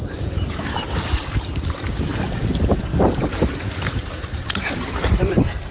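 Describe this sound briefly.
Small rescue boat moving across floodwater.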